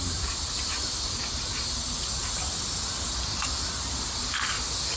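Steady high-pitched insect chorus, with two short crisp crunches about three and a half and four and a half seconds in, from bites into a raw cucumber.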